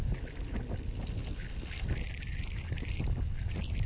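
Wind buffeting an action camera's microphone as a mountain bike rolls fast down a rough dirt track, with tyre noise on gravel and many short rattling knocks as the bike goes over stones.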